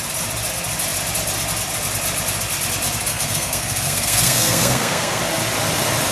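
Chevrolet 327 small-block V8 with a four-barrel Holley carburettor, idling steadily while still cold, heard from the open engine bay. It gets a little louder a little over three and a half seconds in.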